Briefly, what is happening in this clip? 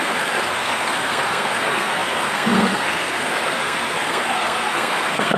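Steady, even rushing hiss like rain or heavy background noise.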